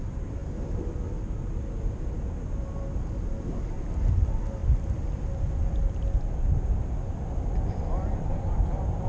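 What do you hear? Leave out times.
A baitcasting rod cast, with wind and handling buffeting the microphone.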